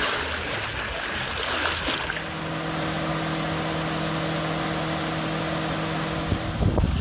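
A faint hiss, then a steady low hum of several tones that stops abruptly about six and a half seconds in. It is replaced by louder wind buffeting the microphone, with small sea waves washing in.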